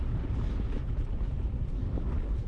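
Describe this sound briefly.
Steady wind rumbling on the microphone: a loud, even low noise with no distinct events.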